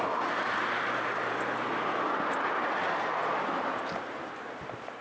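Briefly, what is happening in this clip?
Cars passing on the road one after another, each a swell of tyre and engine noise that rises and fades.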